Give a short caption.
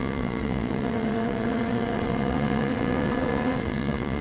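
BMW S1000RR's inline-four engine under way with wind rushing past.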